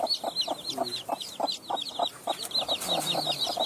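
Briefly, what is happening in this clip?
Desi hen clucking low and repeatedly while her newly hatched chicks peep rapidly and without pause.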